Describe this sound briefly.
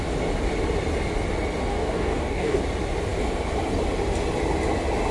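Indian Railways passenger coaches rolling past at speed, a steady, loud noise of wheels running on the rails.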